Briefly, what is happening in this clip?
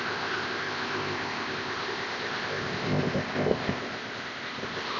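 Yamaha outboard motor running steadily at speed, with water rushing and churning in the wake behind the boat.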